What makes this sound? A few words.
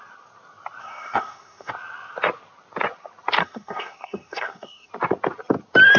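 horse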